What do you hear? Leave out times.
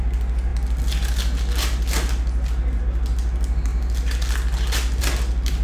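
Foil wrappers of Donruss Optic basketball card packs crinkling as they are torn open and handled, in three short bunches of crackles, over a steady low hum.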